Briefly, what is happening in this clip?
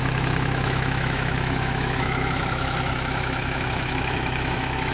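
Tractor's diesel engine running steadily, with a deep, even hum.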